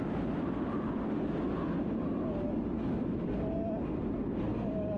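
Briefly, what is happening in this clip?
Kumba, a steel roller coaster, running at speed on its track, heard from the front seat: a loud, steady rush of wind on the microphone mixed with the rumble of the train on the track.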